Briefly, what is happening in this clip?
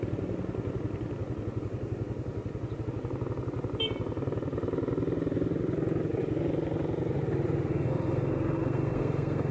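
Motorcycle engine running while under way.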